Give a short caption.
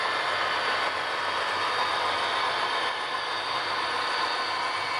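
HO scale model freight train with Union Pacific diesel locomotives running along the layout track: a steady, unbroken mechanical running noise with a high whine in it.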